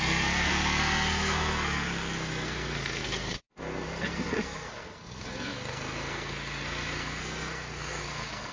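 Small engine of a homemade go-kart running as the kart drives on snow. At first it is loud and close, its pitch rising and then falling. After a cut about three and a half seconds in it is more distant, at a steadier pitch.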